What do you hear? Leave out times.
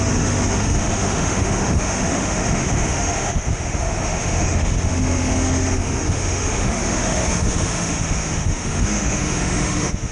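A small sport motorcycle's engine running while riding, its pitch rising and dropping back several times with the throttle. Heavy wind rumble on the microphone runs under it.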